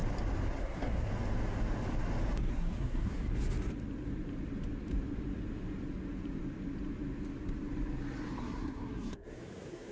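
Steady low rumble of a car on the road. It eases a little partway through and drops abruptly to a quieter hum near the end.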